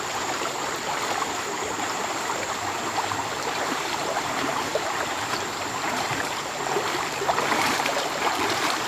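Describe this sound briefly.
Running water.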